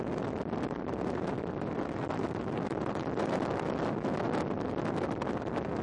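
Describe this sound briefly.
Freefall wind rushing over a helmet-mounted camera's microphone.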